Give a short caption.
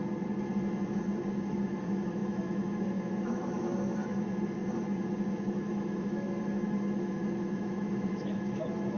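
Small metal lathe running under power: motor and spindle gearing give a steady hum with a whine.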